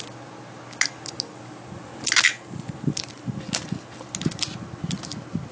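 Scattered sharp clicks and crackles of fingers handling a cicada on a crinkly plastic bag, loudest in a short burst of crackling about two and a half seconds in, with soft handling rumble between.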